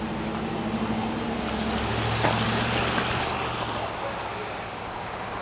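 A motor vehicle passing close by: steady engine hum and road noise that build to a peak about halfway through and then fade.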